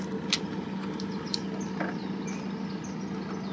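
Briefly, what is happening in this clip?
Scattered small clicks and taps of a flathead screwdriver prising up the plastic plug of a swirl valve motor's wiring.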